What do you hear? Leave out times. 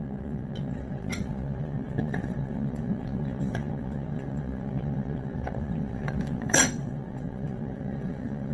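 A cat eating fried chicken from a ceramic bowl.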